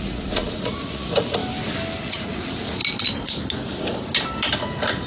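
Sharp metal clinks and taps of a steel T-handle socket wrench knocking against a bolt and the shifter bracket as the bolt is fitted, a cluster of irregular clicks in the second half.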